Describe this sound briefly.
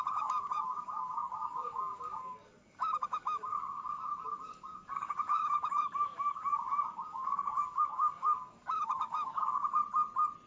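Zebra dove (perkutut) cooing.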